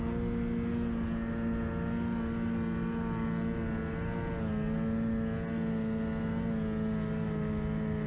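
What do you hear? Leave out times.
Polaris Axys snowmobile engine running at high, steady revs.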